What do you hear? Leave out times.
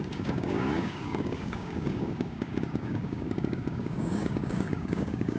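Trial motorcycle engine revving up and down in short bursts as the bike is ridden through shallow water and over rocks.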